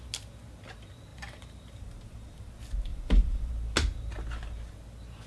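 Light, irregular clicks and taps of hands handling trading cards and hard plastic card holders, with two louder knocks about three and three and a half seconds in.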